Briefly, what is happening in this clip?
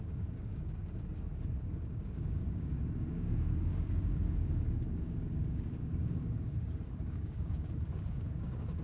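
Inside a Plaxton Beaver 2 midibus under way: the diesel engine's steady low rumble and road noise.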